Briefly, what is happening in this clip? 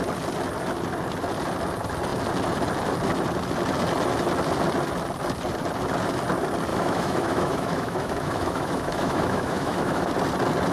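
Steady rain during a thunderstorm, heard through rain-spattered glass.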